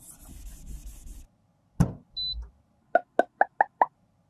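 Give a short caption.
Close-up makeup restoration sounds: a tissue rubbing across a compact mirror.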